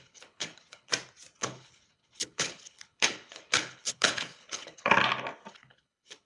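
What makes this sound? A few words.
playing cards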